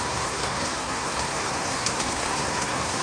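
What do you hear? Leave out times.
Heavy rain pouring steadily: a dense, even hiss of rain on the ground with fine close drop ticks. A few short, louder thumps stand out.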